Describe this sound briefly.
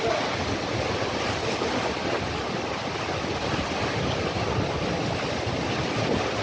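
Strong wind blowing across the microphone over a choppy sea, with waves washing against the harbour quay and the moored boat's hull.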